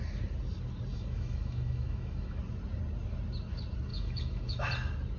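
Steady low engine hum, like an idling vehicle, throughout. A quick run of high bird chirps comes about three and a half seconds in, and a short rushing, splash-like noise follows near the end.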